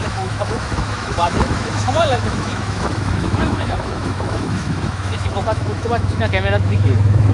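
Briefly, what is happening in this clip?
Small motorcycle engine running steadily at low road speed, with wind and road noise.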